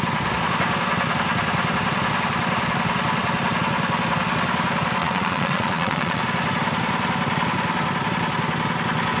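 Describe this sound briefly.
Engine-driven rotary well-drilling rig running steadily, turning the drill pipe into the borehole.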